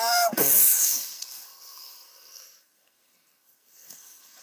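A child's short voiced cry, then a long hiss breathed out through the mouth that fades away over about two seconds, a child imitating a Minecraft creeper's hiss.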